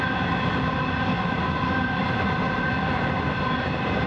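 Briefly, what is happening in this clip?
Diesel-hauled coal train passing close.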